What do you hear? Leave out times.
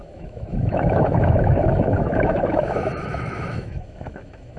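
Scuba diver breathing through a regulator underwater.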